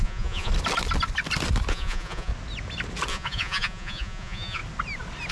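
Young chickens squawking and flapping their wings in a wire crate as they are grabbed: a flurry of flapping and squawks about a second in, then a few short calls.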